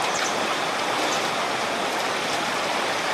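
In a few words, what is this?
stream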